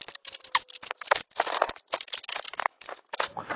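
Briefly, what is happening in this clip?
Steel .404 saw chain clattering and clicking link against link as it is worked onto a long guide bar and around the chainsaw's drive sprocket.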